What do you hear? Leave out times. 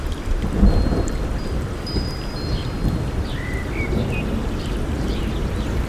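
Steady rain with low thunder rumbling.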